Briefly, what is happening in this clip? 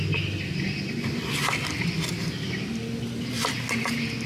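Cleaver cutting a cucumber lengthwise on a wooden cutting board: irregularly spaced sharp knocks of the blade striking the board, about eight in all, with quieter slicing between them.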